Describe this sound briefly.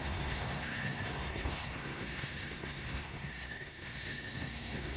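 Freight train cars rolling past at close range: a steady rumble of wheels on rail with a high-pitched wheel hiss and squeal over it.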